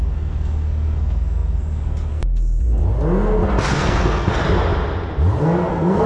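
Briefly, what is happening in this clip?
Straight-piped, stage 2 tuned BMW engine being revved.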